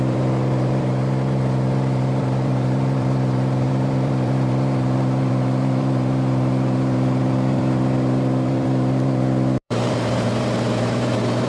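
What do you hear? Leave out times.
Single-engine piston airplane's engine and propeller running steadily, heard from inside the cockpit as a loud, even hum.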